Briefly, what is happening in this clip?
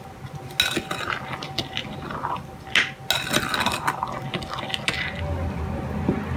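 A metal spoon stirring flour into a wet dough in a ceramic bowl.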